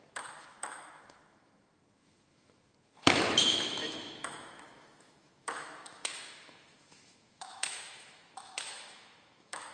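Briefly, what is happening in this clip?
Table tennis ball bouncing: a series of sharp, separate clicks with a short echo off the hall.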